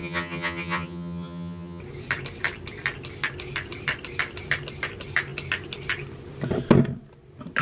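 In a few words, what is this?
spray bottle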